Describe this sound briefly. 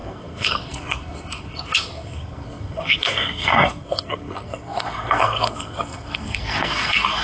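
Close-miked chewing and crunching of raw vegetables and food eaten by hand, with small clicks and wet mouth sounds.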